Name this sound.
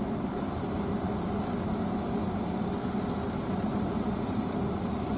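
engine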